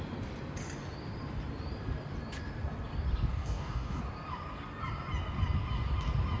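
Outdoor street ambience: an uneven low rumble, with faint bird calls in the second half.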